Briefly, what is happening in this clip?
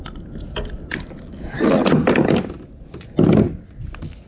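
Knocks, clicks and rubbing as gear is handled aboard a plastic kayak and the hull rides up to a dock piling, over a low steady rumble.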